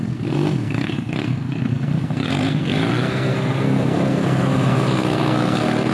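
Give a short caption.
Small ATV (quad bike) engine revving up and down repeatedly as the quad spins donuts on loose gravel.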